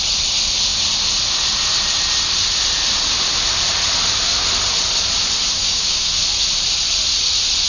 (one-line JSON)
{"title": "Ln., Sec. Jiulong, Zhongxing Rd., Longtan Dist. - Cicadas and Traffic sound", "date": "2017-07-25 08:32:00", "description": "Cicadas and Traffic sound, Birds sound", "latitude": "24.88", "longitude": "121.24", "altitude": "218", "timezone": "Asia/Taipei"}